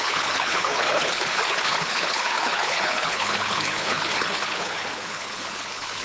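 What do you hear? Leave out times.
Shallow stream running over rocks.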